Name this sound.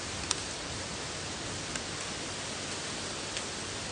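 background noise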